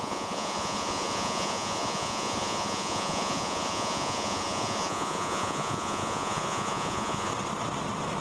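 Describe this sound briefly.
A small model turbojet engine, feeding the welded turbine housing of a homemade turboshaft, running after a hot restart.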